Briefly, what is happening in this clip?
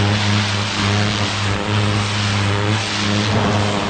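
Pressure washer running: its motor hums steadily under the hiss of the water jet spraying the metal tractor frame.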